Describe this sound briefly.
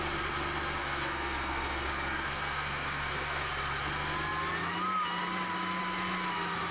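Case IH Magnum 310 tractor's six-cylinder diesel engine running steadily under way, heard close to its exhaust stack.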